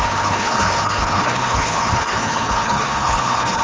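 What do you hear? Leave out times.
A small electric motor running steadily, with a hiss and a constant high whine, starting abruptly a moment in.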